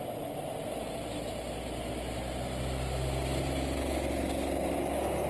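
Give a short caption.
Road traffic heard from a car waiting in a queue: a steady engine rumble with vehicles passing one after another, each swelling and fading. The loudest is a heavy car-carrier truck going by close.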